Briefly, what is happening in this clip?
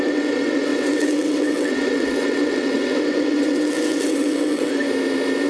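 Hydraulic pump of a 1/14-scale Lesu ET26L RC excavator running steadily, a loud electric whine whose pitch dips slightly a few times as the boom and bucket are worked.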